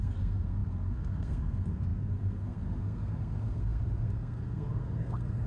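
Motor vehicle driving: a steady low engine and road rumble.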